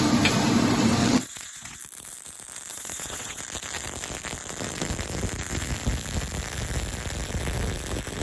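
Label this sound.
MIG welder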